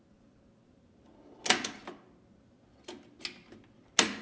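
Siemens Sentron circuit breaker handle and its operating mechanism on a tiastar motor control center unit, worked by hand and giving off sharp mechanical clicks: a quick double click a little after one and a half seconds in, two light ticks, and a louder click near the end.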